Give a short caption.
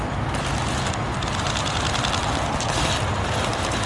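Traxxas TRX-4 Sport RC crawler's paddle tyres scrabbling and scraping on a wooden tree stump as it climbs.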